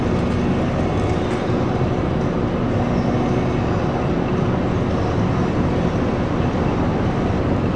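Steady city street traffic noise with the hum of engines running, a bus or truck among them.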